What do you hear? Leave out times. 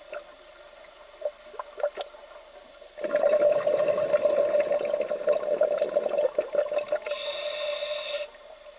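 A scuba diver breathing through a regulator underwater: a long, loud rush of exhaled bubbles.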